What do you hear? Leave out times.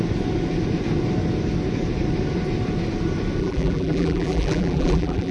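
Airliner cabin noise as the jet engines spool up for take-off.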